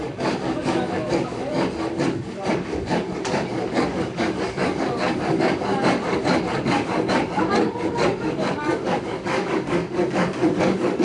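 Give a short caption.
Hand saw cutting through wood in quick, steady back-and-forth strokes.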